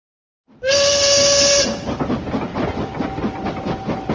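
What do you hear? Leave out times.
Steam locomotive sound.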